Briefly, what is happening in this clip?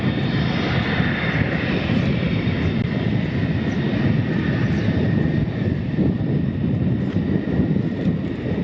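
F-16 fighter jets taxiing, their jet engines running at taxi power. It is a steady rumble with a high whine over it, and it swells a few times as each jet passes.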